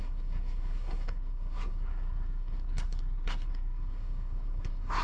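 MAN truck's diesel engine idling with a steady low rumble, under short rustles and scrapes of clothes and objects being handled in the cab; the loudest scrape comes about four and a half seconds in.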